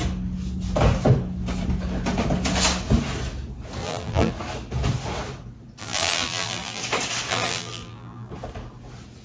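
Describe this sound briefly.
Household objects being handled and set down.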